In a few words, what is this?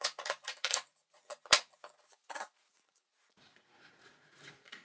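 cordless drill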